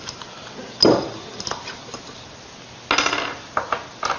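Metal spacers and washers from a diaphragm pump's major valve clinking on a wooden workbench as they are pushed out and set down: one sharp ringing clink about a second in, then a short clatter of several clinks around three seconds in, with light taps between.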